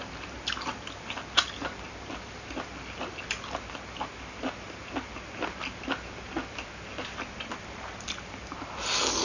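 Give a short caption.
Close-up chewing and crunching of shredded green papaya salad and raw greens, with many small crisp crunches and wet mouth sounds.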